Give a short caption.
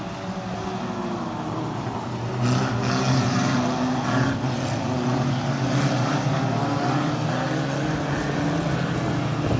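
Engines of several banger racing cars running and revving hard as the pack laps the track.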